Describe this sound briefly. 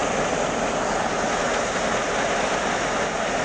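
Paddy threshing machine running steadily as bundles of rice stalks are fed into its threshing drum: a continuous, even mechanical din with no pauses.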